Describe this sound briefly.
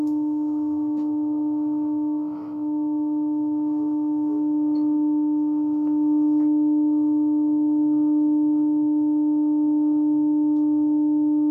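A 1949 Motorola VT73 television running with a picture on screen gives out a steady low tone with fainter higher overtones.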